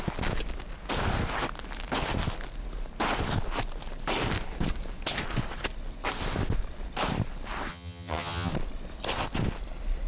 sonopoetic path, Maribor, Slovenia - walking poem, drops of life
snow, steps, spoken words, whisperings, small stream, distant traffic noise